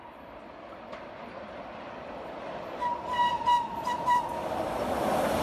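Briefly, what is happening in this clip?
FS E652 electric locomotive sounding a rapid series of short horn toots.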